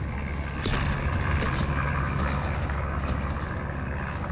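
Steady low rumble of handling noise on a handheld camera's microphone, with rustling over dry leaf litter and one sharp click about half a second in.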